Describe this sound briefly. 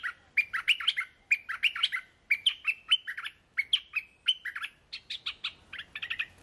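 Bulbul of the kind called นกดอกแตง in Thai (merbah lekir in Malay) singing as a trapping lure call.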